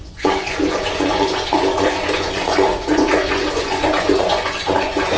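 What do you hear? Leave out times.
Water running steadily, with a steady hum underneath.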